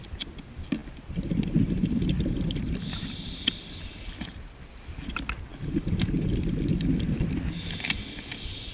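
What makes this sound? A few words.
scuba regulator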